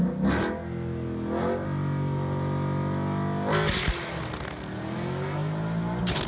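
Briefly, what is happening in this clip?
Ford Coyote 5.0 V8 in a 2014 Mustang GT with bolt-on modifications, on a drag-strip run. It revs and is held steady at the line.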